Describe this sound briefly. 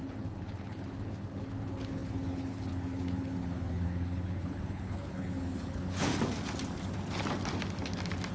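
Large Caterpillar hydraulic excavator's diesel engine running steadily under load while it digs and loads dump trucks.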